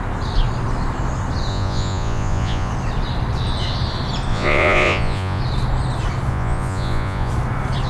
Adult sheep, one baa. Recorded on a Marantz PMD 661, 22 August 2021, with a Rode NT4.
field, Sheep